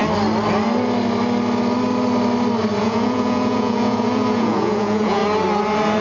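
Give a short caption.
A gate full of 85cc two-stroke motocross bikes revving, many engines blipping up and down over one another.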